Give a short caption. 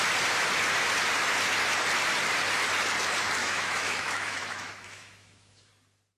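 Theatre audience applauding steadily.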